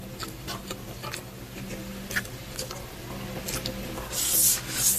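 Eating sounds of a mouthful of saucy instant noodles: soft wet clicks of chewing, then two short slurps about four and a half seconds in as a handful of noodles is pushed into the mouth.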